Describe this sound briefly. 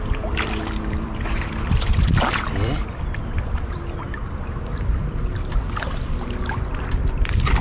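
Water splashing and sloshing as a gill net is hauled up by hand in shallow pond water, with a few sharper splashes.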